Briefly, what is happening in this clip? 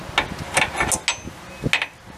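Small hammer tapping on the pressed-on inner wheel seal of a 1966 Kaiser Jeep M109A3 truck's rear axle spindle, working around it to drive it loose.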